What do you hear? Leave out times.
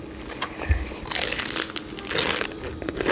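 A person chewing crunchy fried chicken close to the microphone, with several separate bursts of crunching between quieter chewing.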